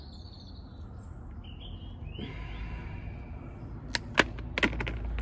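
Four sharp clicks between about four and five seconds in, from hand work on a length of rubber fuel hose, over a rustling of handling noise that builds from about halfway through. Birds chirp in the first second or so.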